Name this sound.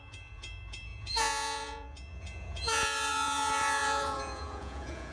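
freight train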